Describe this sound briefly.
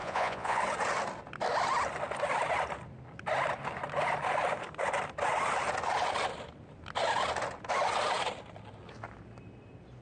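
RC truck crawling over loose rocks and gravel. Its tyres and drivetrain make rough scraping, crunching noise in uneven stop-and-start bursts that follow the throttle.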